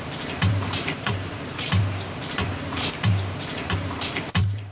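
Footsteps on a hard floor at a steady walking pace, each step a short thud with a click, stopping about four and a half seconds in.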